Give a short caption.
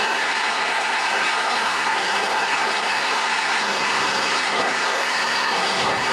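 USATC S160 2-8-0 steam locomotive moving slowly past at close range, hissing steadily from its open cylinder drain cocks.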